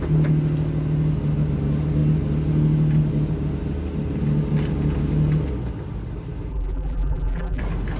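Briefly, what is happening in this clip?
Boat engine running at a steady pitch.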